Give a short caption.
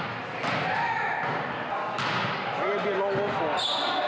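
A volleyball rally on a hardwood gym floor: the ball is struck again and again.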